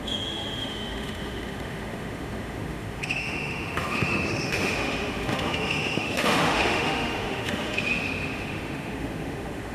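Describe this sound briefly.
Badminton rally.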